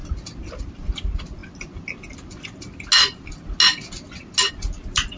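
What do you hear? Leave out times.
Close-up eating sounds: a mouthful of rice porridge being chewed with small wet mouth clicks, and a metal spoon scraping and tapping in the bowl. The sounds are short, irregular clicks.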